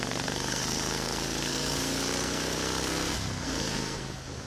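Motorcycle engine running under way, its pitch climbing slowly as it accelerates. About three and a half seconds in, the note changes and the sound fades away.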